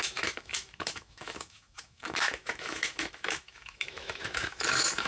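Thick poker-chip-style game tokens clicking against each other as they are handled, mixed with the crinkling of a foil packet, with louder crinkling bursts about halfway through and near the end.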